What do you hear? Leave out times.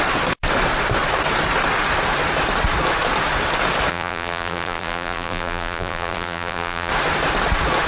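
Steady rain falling on pine trees, an even patter.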